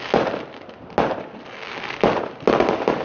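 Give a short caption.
Aerial fireworks bursting in quick succession.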